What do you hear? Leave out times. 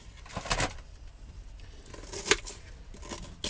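Knife chopping an onion on a plastic chopping board: irregular sharp taps of the blade striking the board.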